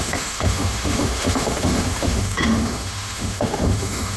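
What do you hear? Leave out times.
Garlic, ginger and bird's-eye chillies sizzling in hot oil in a wok, being fried until slightly crisp.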